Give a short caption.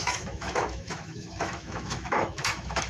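Irregular plastic clicks and knocks as the electrical box cover on an LG split air-conditioner's indoor unit is handled and pressed back into place.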